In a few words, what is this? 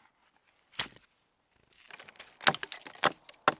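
bow saw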